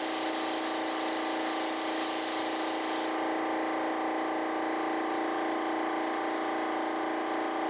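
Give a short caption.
Gravity-feed air spray gun hissing as it sprays primer.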